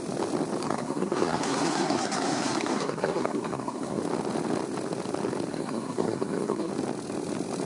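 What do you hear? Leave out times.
Steady rushing and rumbling of a rope-runner ride along a steel cable: wind on the microphone over the trolley running along the cable.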